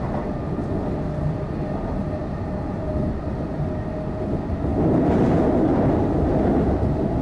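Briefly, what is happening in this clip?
Alstom Comeng electric train heard from inside a carriage while running at speed: a steady rumble of wheels on the track and a whine that slowly rises in pitch, with a few clacks over rail joints.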